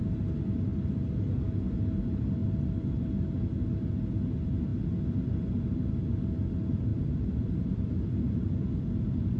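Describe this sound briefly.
Cabin noise of a Boeing 777-300ER on descent: a steady low rumble of GE90 engines and airflow.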